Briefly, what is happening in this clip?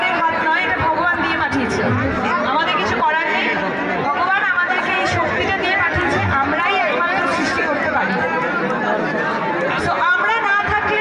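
Crowd chatter: many voices talking at once and overlapping, loud and steady.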